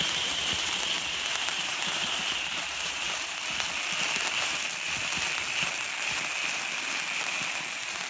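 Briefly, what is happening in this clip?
Handheld sparkler fountain firework burning: a loud, steady crackling hiss of spraying sparks that starts suddenly.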